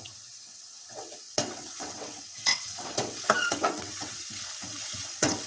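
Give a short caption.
Chopped onions sizzling in hot mustard oil in a metal kadhai while a steel ladle stirs them, scraping and clinking against the pan.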